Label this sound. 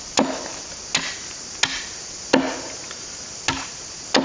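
wood chopping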